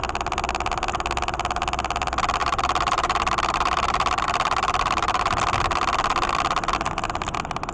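Car engine and road noise heard from inside the cabin while driving on a highway: a steady loud drone that swells a little about two seconds in.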